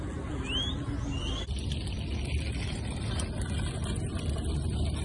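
Steady low rumble, with two short rising whistled bird notes a moment apart about half a second in.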